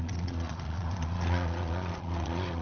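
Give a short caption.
Off-road race buggy's engine revving hard as it climbs, its pitch rising and falling.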